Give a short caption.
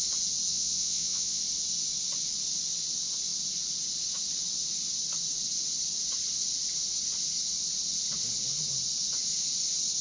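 Steady, high-pitched chorus of insects from the wooded shoreline.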